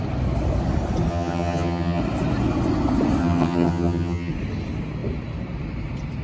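Road traffic: a passing vehicle's engine and tyre noise swells to a peak about three seconds in, then fades.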